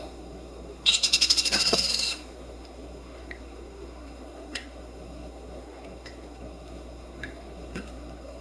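A bottle of General Tso's sauce being opened and poured. A quick run of rapid clicks lasting about a second comes first, like a screw cap being twisted. Then come a few faint ticks as the thick sauce is poured into a bowl.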